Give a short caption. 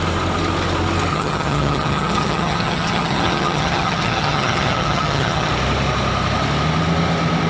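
Diesel coach bus engine running close by.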